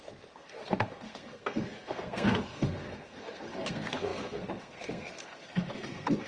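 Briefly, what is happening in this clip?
Water sloshing and slapping against a boat's hull, with irregular knocks and thumps as a large shark is hauled by rope over the side of the boat.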